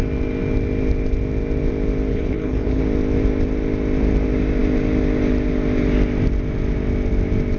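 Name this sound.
motorcycle engine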